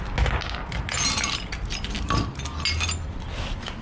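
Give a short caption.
Steel wrenches and sockets clinking and clattering against each other on a concrete floor as a hand rummages through a pile of tools, hunting for the right-size socket.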